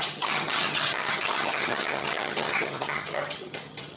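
Audience applauding: a quick patter of many hand claps that thins out and stops about three and a half seconds in.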